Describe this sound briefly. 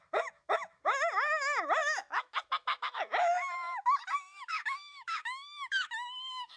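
A woman's vocal mimicry, made with her hands cupped over her mouth.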